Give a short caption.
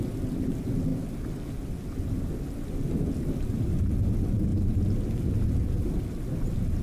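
Thunderstorm: steady rain with two rolls of thunder.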